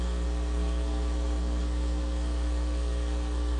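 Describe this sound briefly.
Steady electrical mains hum carried on the audio feed, a strong low tone with a long ladder of overtones, unchanging throughout.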